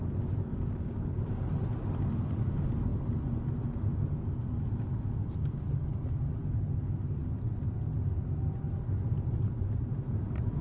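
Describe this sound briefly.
A car pulling away and gathering speed on a narrow tarmac road.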